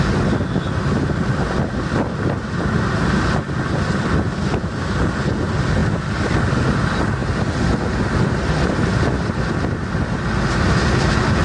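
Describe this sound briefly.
Car cabin noise while driving at high speed on a highway: steady engine, tyre and road noise.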